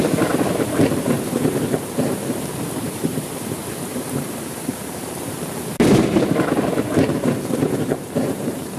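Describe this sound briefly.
Steady rain with thunder.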